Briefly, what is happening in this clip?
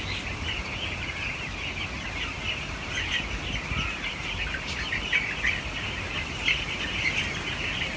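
A large flock of young broiler chicks peeping continuously, many overlapping high chirps.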